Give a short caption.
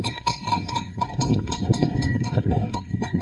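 Bells worn by cattle clanking and ringing continuously as the animals walk, with many quick, irregular strikes.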